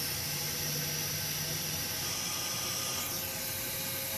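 Steady hiss of air blowing from a hot air rework station, heating the solder of a small ceramic capacitor on a laptop motherboard to lift it off. A low hum sounds under it for the first two seconds, and a brief falling whistle comes about three seconds in.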